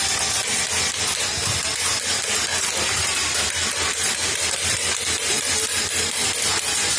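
Hammer driving a chisel into a granite pillar turning on a lathe, chipping the stone in quick, even blows several times a second, with a steady machine hum underneath.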